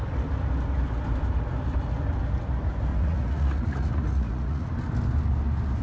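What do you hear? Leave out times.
1967 VW Westfalia camper bus's air-cooled flat-four engine running under way, heard from inside the cabin: a steady low rumble with road and body noise as the bus is driven up through the gears.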